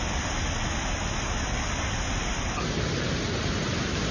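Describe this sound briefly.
River water rushing over rapids, a steady loud noise.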